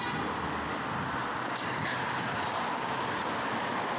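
Steady street traffic noise, an even hum of cars on a city road, with a couple of faint clicks.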